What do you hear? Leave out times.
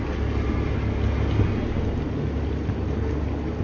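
Mushroom gravy simmering in a nonstick frying pan, with a wooden spatula stirring through the liquid; a low, steady bubbling and sloshing.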